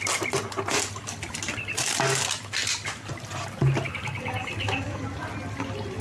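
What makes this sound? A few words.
plastic bottle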